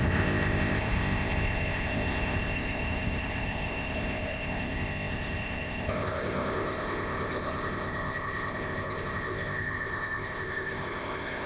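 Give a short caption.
CH-53 heavy-lift helicopter running: a loud, steady rumble under several high, steady whines from the turbines and gearbox, heard from inside the cabin and from beneath the aircraft.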